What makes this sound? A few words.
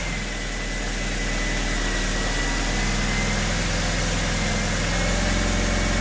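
car engine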